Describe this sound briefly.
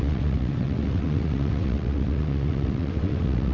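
Steady, loud low rumble of a harbour ferry under way, its engines running with the water churning in its wake.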